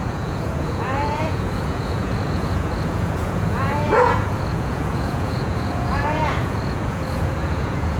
Taipei EXPO Park, Taiwan - Dogs barking
Dogs barking, Traffic Sound
Please turn up the volume a little
Zoom H6